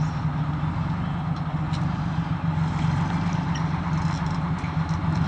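Fishing boat's engine running steadily, a low drone with a haze of water and wind noise; it gets a little louder near the end.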